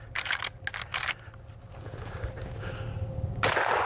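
A suppressed rifle firing one 430-grain round about three and a half seconds in, the loudest sound, with a short ringing tail. Before it come a few sharp metallic clicks from the rifle being handled.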